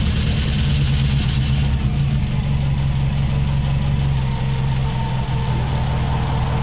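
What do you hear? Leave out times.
Mitsubishi Celeste 1.6-litre four-cylinder engine on twin Dellorto twin-barrel carburettors, breathing through an open exhaust with a Remus muffler. It idles steadily.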